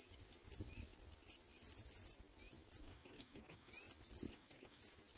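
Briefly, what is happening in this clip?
Pipit nestlings begging.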